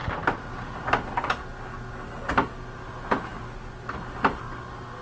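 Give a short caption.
Magnavox ZV427MG9A DVD/VCR combo's VCR transport loading a cassette and threading the tape.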